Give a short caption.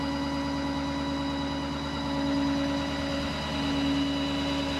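Ford F-550 utility truck idling with its power take-off engaged.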